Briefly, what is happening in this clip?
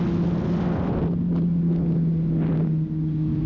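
A 2020 Suzuki Hayabusa's inline-four engine running steadily at road speed, with wind noise on the microphone.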